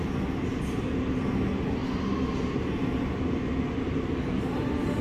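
Steady low rumble of restaurant background noise, with faint voices now and then.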